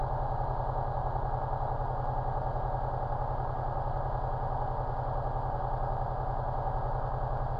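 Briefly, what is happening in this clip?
Single-engine light aircraft's piston engine idling steadily before the take-off roll, with an even low pulsing.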